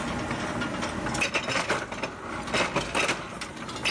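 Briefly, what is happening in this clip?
Forging press running as red-hot blanks are fed into its water-cooled die.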